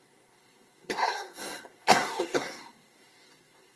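A person coughing in two short bouts, the first about a second in and the second a second later.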